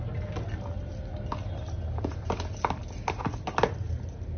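Scattered light clicks and knocks as a plastic takeaway container and serving spoon tap and scrape against a steel thali plate while noodles are served out, over a steady low hum.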